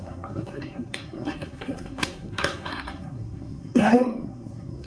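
A person gulping a soft drink from a plastic bottle, with soft swallowing clicks, then one loud throaty exhale about three and a half seconds in, coughing after a mouthful of spicy noodles.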